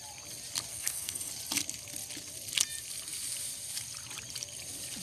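Hands splashing and sloshing in shallow muddy rice-paddy water while groping for fish, with a few sharp little splashes among the trickling.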